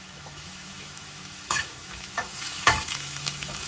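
Stuffed bitter gourds and sliced onions sizzling in oil in a metal kadai, with a spatula scraping and clicking against the pan several times from a little before halfway through as they are stirred.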